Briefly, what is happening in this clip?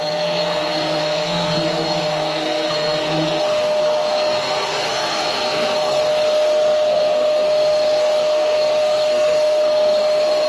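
Electric HVLP paint sprayer's turbine running steadily: a steady rushing blow with a constant whine.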